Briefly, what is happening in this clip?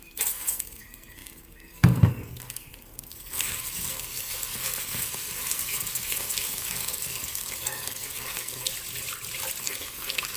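Kitchen tap running into a rice cooker's inner pot in a stainless steel sink while rice is washed and stirred by hand.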